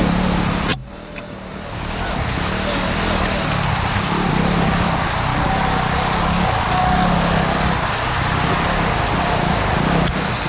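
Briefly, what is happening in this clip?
Motorcycle engine heard from a camera riding on the bike, its pitch rising and falling with the throttle.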